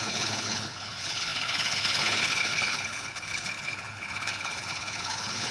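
Wood lathe running while a flat scraper cuts into the spinning wooden workpiece: a steady scraping hiss of shavings coming off over the machine's hum.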